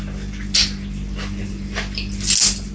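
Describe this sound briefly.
Crisp raw vegetables crunching and snapping, chewed and torn apart by hand, in a run of short sharp crackles.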